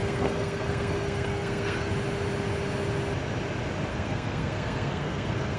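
Steady cockpit noise of an Airbus A320 taxiing, its engines and ventilation running, with a steady hum that cuts off about three seconds in.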